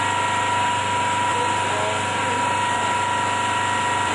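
A steady machine-like hum with a constant high tone running through it, and a few faint distant voices.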